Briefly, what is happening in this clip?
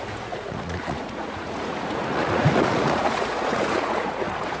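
Small sea waves washing and splashing against granite boulders at the shoreline, with wind buffeting the microphone.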